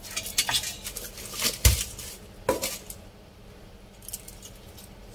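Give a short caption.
Breaded shishamo fish being turned over by hand in an air fryer basket: scattered light clicks, scrapes and knocks against the basket.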